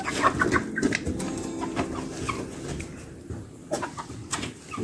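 Young chickens clucking quietly in a coop, with scattered faint clicks and rustles.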